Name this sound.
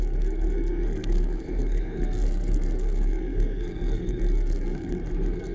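wind noise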